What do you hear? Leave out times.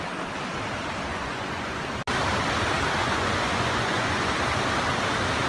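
Mountain stream rushing over rocks.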